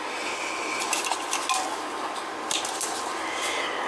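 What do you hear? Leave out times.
Wire strippers snipping and stripping the ends of electrical wires: scattered sharp metallic clicks and snips, with small rattles of the tool against the wires and the metal junction box.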